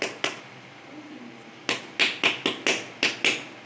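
Hands patting and pressing a ball of wheat dough shut around a sattu filling, sharp slapping pats: three near the start, then a quicker run of about seven in the second half.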